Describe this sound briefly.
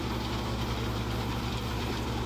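Truck-mounted NOREMAT wood chipper running steadily under load as its crane grapple feeds whole logs into the infeed: a heavy engine drone over the din of the chipping, the engine note dipping briefly and recovering a few times.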